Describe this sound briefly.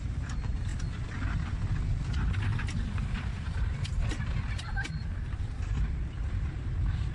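Electric bumper car running across the rink floor: a steady low rumble with scattered knocks and clicks.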